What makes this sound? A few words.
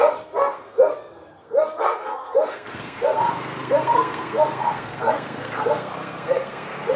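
dog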